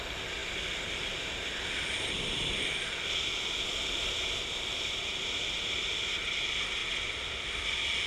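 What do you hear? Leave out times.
Wind rushing steadily over a skydiver's helmet-mounted camera and its microphone during the descent, a loud, even noise that swells slightly now and then.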